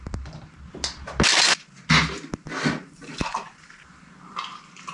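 A plastic shaker bottle and scoop handled while mixing a powdered drink: a string of scrapes, clicks and rattles, loudest about a second and a half and two seconds in, then the drink poured from the shaker into a glass tumbler.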